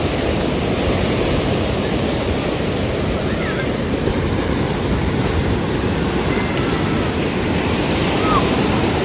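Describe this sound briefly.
Ocean surf breaking and washing up a sandy beach.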